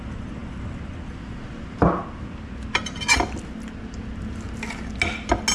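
Kitchen dishes and utensils knocking and clinking while fish is coated in seasoning on a plate: one sharp knock about one and a half seconds in, then several lighter clinks, over a faint steady hum.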